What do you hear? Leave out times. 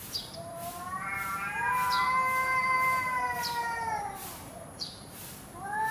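Cats yowling at each other in a face-off: long, wavering howls that rise and fall in pitch, in about five drawn-out bouts with short pauses between. This is the threatening caterwaul of two cats squaring up before a fight.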